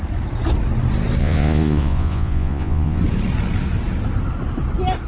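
A patrol SUV's engine running with a steady low rumble, a sharp click about half a second in, and a brief rising hum a second later.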